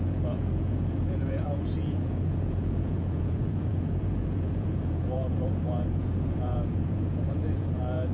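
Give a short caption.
Steady low drone of a small van's engine and tyres heard from inside the cab while driving, with a few faint spoken sounds over it.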